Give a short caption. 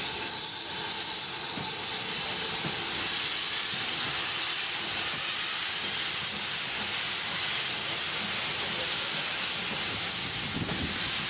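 Steady hiss of steam from a passing steam locomotive, with the sound of its train of coaches running past.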